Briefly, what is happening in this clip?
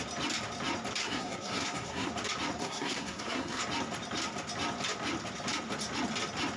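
Newshahi single-cylinder horizontal diesel engine running steadily, its firing strokes a fast, even knocking beat over a thin steady whine.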